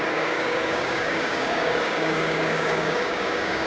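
Steady background noise of a large indoor hall: an even hiss with a faint low hum.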